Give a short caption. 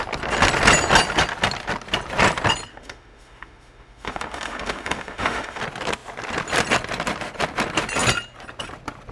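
Brown paper bag crinkling and rustling as it is handled and tipped out, in two long bouts of crackle, with light clinks of metal gun parts.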